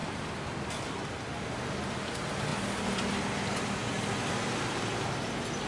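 Busy street ambience: a steady rushing hiss of traffic, with a low motor hum swelling in the middle.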